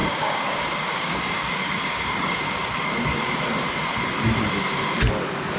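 Propane hissing steadily out of a blue canister into the gap between a tire's unseated bead and the rim, with a thin whistle over the hiss, filling the tire with fuel before it is lit to re-seat the bead. The hiss cuts off about four and a half seconds in.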